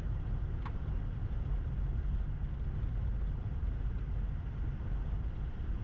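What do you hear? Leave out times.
Car driving on snow-packed roads, heard from inside the cabin: a steady low rumble of tyres and engine.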